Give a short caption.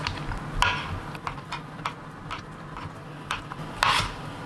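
Irregular taps, knocks and scrapes of a knife working a block of tofu on a cutting board, over the steady hum of a kitchen range hood fan.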